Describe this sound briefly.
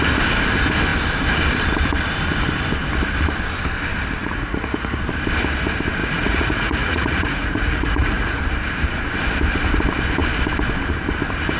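Wind rushing over a moving camera's microphone with road rumble, broken by scattered clicks and knocks from bumps in the road.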